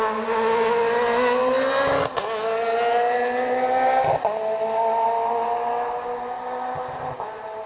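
Rally car engine off to one side, held at high revs in one gear with its note climbing slowly, broken briefly by a sharp crack about two and a half seconds in and again near five. It then holds a steadier pitch and fades slightly toward the end.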